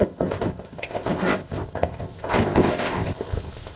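Scattered light knocks and rubbing as a dishwasher's power cord and hoses are pushed through holes in a wooden cabinet wall, with a longer stretch of scraping and rustling about two and a half seconds in.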